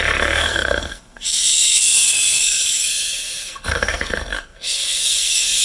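A woman imitating loud snoring. Two snores, each a rattling snort on the breath in followed by a long hissing breath out.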